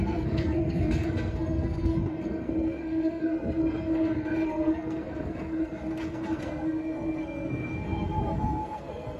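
A slow goods train of steel hopper wagons and a brake van rolling past, the wheels rumbling over the rails with a few clanks. A steady droning tone runs under it and stops near the end.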